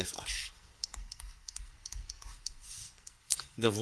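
Stylus clicking and tapping on a tablet's writing surface while symbols are handwritten: a run of light, irregular, sharp ticks.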